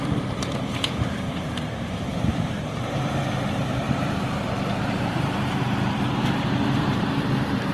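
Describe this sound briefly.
Engines of a lifted pickup and a Jeep Wrangler crawling slowly along a dirt trail, the pickup towing the Jeep on a strap.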